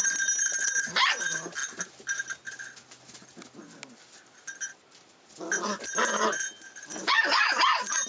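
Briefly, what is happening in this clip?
A litter of six-week-old rough collie puppies playing together with yips and small barks.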